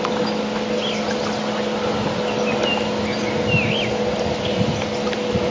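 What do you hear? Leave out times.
Outboard motor of a small racing boat running under way, a steady drone holding its pitch.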